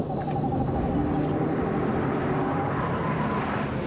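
Dramatised car sounds from a TV commercial: a car running along a road with dense engine and road noise, and a long wavering tone over it that fades out about three seconds in.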